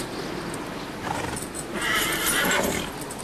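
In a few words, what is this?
horse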